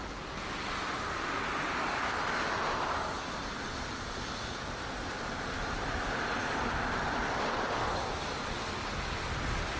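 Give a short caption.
Seaside roadside ambience: sea waves washing against a tetrapod breakwater and cars passing on the coastal road.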